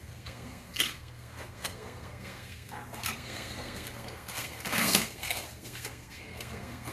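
Handling noises as hands pull at a padded leg cast and the wrapped packages hidden inside it: rustling and scraping with a few sharp crackles, the loudest about four and a half seconds in.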